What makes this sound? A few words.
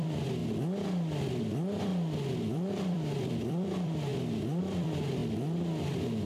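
car engine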